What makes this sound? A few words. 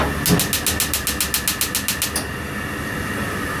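gas stove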